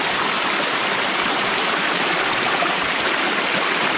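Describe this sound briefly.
Small creek cascading over rocks in shallow riffles.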